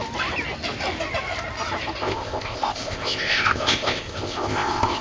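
A flock of desi chickens clucking, with many short calls overlapping and a few longer, wavering calls in the second half.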